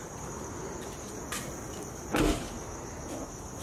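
A pickup truck door shut once with a solid thud about two and a half seconds in, a fainter click a second before it, over steady chirping of crickets.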